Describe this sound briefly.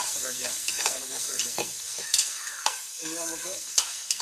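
Onion-and-tomato masala sizzling and frying in a steaming pot while it is stirred, the spatula scraping and clicking against the pot.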